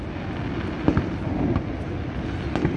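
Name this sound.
fireworks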